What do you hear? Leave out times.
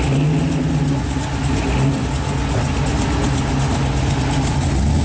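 1964 Chevrolet Impala engine running steadily at low speed as the car rolls slowly by.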